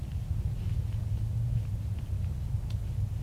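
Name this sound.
whisper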